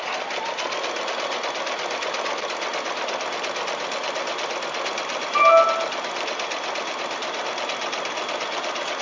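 Domestic sewing machine whining up to speed, then stitching steadily at a fast, even rate while sewing a serpentine stitch through a quilt block. A short, louder tone cuts in about six seconds in.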